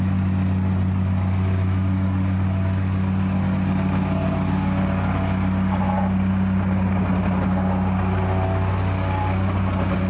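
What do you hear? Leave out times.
Gas-powered vibratory plate compactor running steadily while it compacts a gravel base, its small engine and vibrating steel plate making a constant low hum.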